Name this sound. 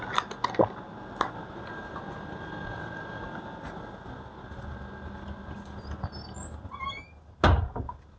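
room noise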